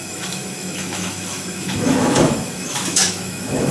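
Light kitchen handling noises at a gas hob: a rustle about two seconds in, a sharp click a little after three seconds, and soft knocks near the end, over a faint steady hum.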